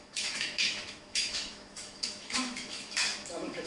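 Snail shells clinking against ceramic plates and a steel bowl as they are picked up and dropped, mixed with short, irregular sucking slurps as cooked freshwater snails are sucked out of their shells.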